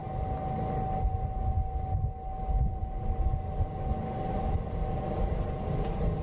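Steady low rumble with a constant mid-pitched hum running through it.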